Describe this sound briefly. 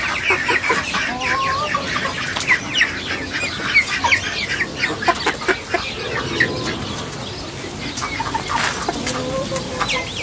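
Chickens clucking and calling, with a run of short rising calls.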